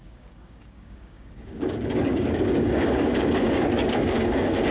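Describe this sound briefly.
Large sheet-metal sliding gate rolling shut on its wheels along a track.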